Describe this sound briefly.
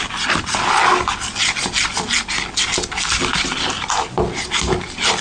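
A spoon stirring and scraping a thick, foamy slime mix of glue, shaving foam and body cream around a plastic tub.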